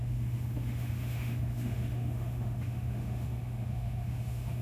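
Steady low machine hum with a rumble beneath it, holding one unchanging tone.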